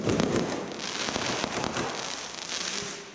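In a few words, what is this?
fireworks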